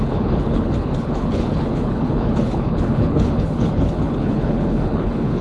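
Steady road noise heard from inside a van's cab while driving at motorway speed.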